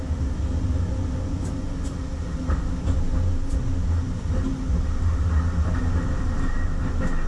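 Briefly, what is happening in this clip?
SL95 tram running along its track: a steady low rumble of wheels on rails and drive, with a faint steady hum and scattered sharp clicks from the track.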